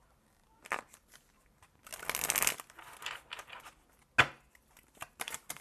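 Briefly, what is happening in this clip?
Tarot cards being shuffled and handled by hand.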